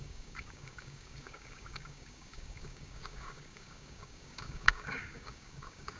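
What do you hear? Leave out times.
Scattered knocks and taps on a wooden boat as a caught eel is handled in the water in its bottom, over a low steady rumble.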